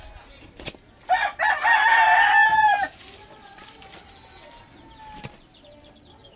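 A rooster crowing once, about a second in: a short first note, then a held note of about a second and a half that drops in pitch as it ends.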